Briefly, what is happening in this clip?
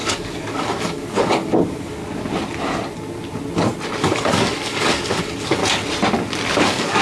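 Plastic bags of model-kit parts rustling and crinkling as they are handled and shifted about in a cardboard box, with irregular sharper crackles.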